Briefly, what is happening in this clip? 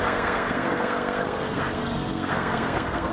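Motorcycle engines heard from a helmet camera while riding, the pitch rising as the bike accelerates and dropping back at each gear change, several times over, with steady wind noise on the microphone.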